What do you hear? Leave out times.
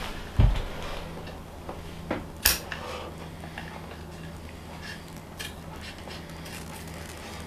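Hand work on a bow's leather grip at a glass-topped table.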